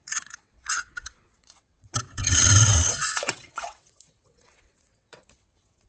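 Water splashing: a few short splashes and drips, then a bigger splash about two seconds in, lasting about a second and a half.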